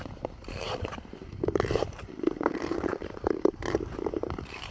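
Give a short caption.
Ice skate blades scraping and gliding over natural lake ice in a steady run of repeated strokes.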